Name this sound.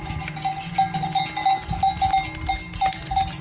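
cowbell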